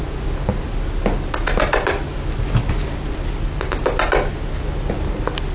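Two quick runs of light clicks or taps, about five each and roughly two seconds apart, with a few single clicks between, over a faint steady room hum.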